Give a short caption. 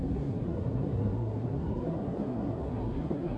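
Steady wind rumble on the microphone over surf washing and foaming around the shallows.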